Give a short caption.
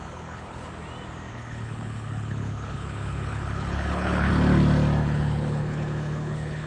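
A motor vehicle passing close by.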